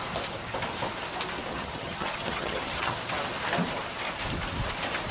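Hail falling in a storm: a dense, steady hiss full of countless small ticks as the stones strike.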